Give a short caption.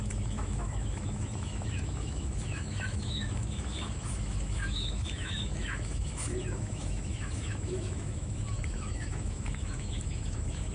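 Puppies lapping milk from a plastic dish: many quick, wet licks and clicks, with a few brief high squeaks, over a steady low hum.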